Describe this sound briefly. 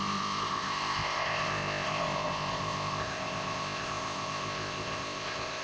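Small 12 V DC motor-driven compressor and cooling fan running with a steady electric hum.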